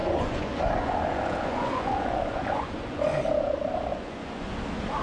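Northern elephant seals (females and juveniles) calling: about three drawn-out, wavering, fart-like calls follow one another, over the wash of surf.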